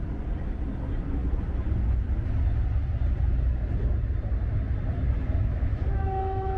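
Vande Bharat Express train running, a steady low rumble of wheels on the track. About five and a half seconds in, a train horn starts sounding one long, steady note.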